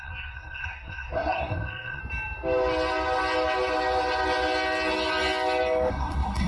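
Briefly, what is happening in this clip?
Union Pacific diesel freight locomotives sounding their multi-chime air horns. First comes one blast with a slightly falling pitch over the low rumble of the approaching locomotives.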